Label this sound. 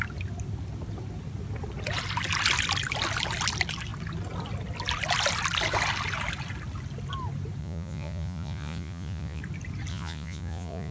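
waves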